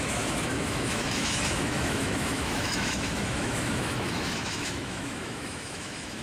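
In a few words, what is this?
freight train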